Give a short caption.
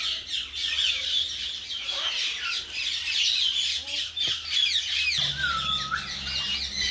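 Common mynas squawking and chattering, many harsh calls overlapping.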